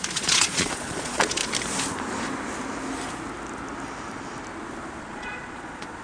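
Audi A8 driver's door opened from the inside handle: a sharp click and a louder knock as the latch releases. Then a couple of seconds of rustling and knocks as someone climbs out, settling into steady background noise.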